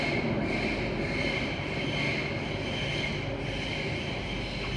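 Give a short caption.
SMRT C830C Circle Line train running, heard from inside the carriage.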